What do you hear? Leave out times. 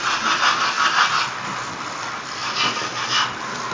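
OO gauge model steam locomotive with a DCC sound chip running into a station with a train of coaches: sound-chip steam effects hiss over the rattle of the model wheels on the track.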